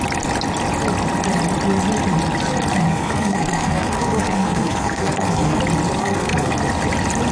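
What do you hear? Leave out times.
Water trickling steadily into a garden pond, a continuous soft splashing with small drips throughout.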